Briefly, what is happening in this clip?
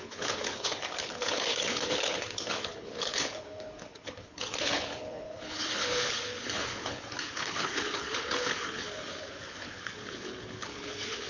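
Clear plastic bag crinkling and dry seeds pouring into a glass jar, with clicks and knocks of glass jars handled on a stone counter.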